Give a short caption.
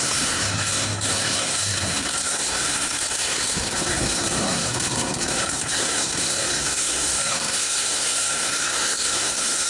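Hydraulic abrasive rail saw grinding through a steel rail, cutting a replacement rail to length: a steady, high grinding hiss.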